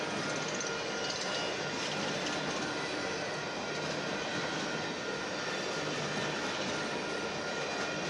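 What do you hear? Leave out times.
Union Pacific coal train's coal cars rolling past a grade crossing: a loud, steady noise of steel wheels on the rails and rattling cars, with no breaks.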